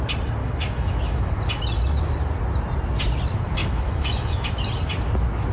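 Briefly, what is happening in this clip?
Small birds chirping.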